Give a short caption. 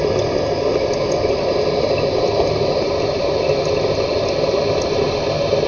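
Toilet tank refilling after a quick half flush: the fill valve hissing steadily as water runs into the tank.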